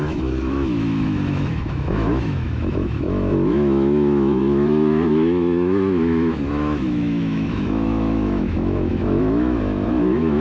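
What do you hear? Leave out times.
2021 Yamaha YZ250F's 250cc four-stroke single-cylinder engine with an FMF exhaust, under hard riding. The engine note climbs and drops in pitch again and again as the throttle is opened and closed and the gears are shifted.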